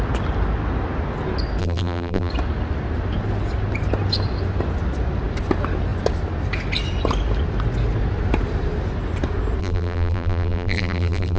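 Tennis balls being struck by rackets and bouncing on a hard court during a doubles rally: a string of sharp pops at irregular intervals over a steady low outdoor rumble.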